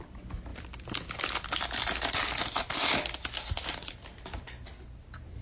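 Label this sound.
plastic wrapper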